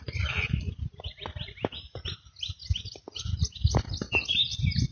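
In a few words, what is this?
bird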